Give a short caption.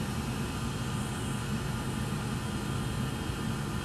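Hot air rework station blowing a steady rush of air with a low fan hum, used to reflow solder and seat a replacement pin on a CPU pad.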